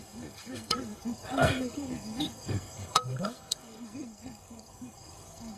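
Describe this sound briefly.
Crickets chirping steadily, with metal spoons and a ladle clinking and scraping against steel plates and a steel bowl.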